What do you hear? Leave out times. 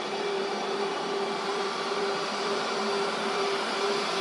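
Small twin-turbofan business jet taxiing, its engines giving a steady whine over a hiss that grows gradually louder as it approaches.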